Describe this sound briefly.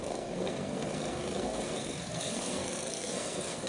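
Several modified lawn and garden tractors racing, their engines running hard, the pitch rising and falling as they accelerate and back off.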